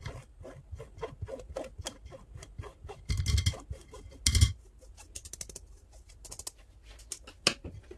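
A small spatula scraping and pushing icing sugar through a stainless steel mesh sieve over a ceramic bowl: a quick, irregular run of short scratchy strokes, with a few louder knocks and clatters about three and a half, four and a half and seven and a half seconds in.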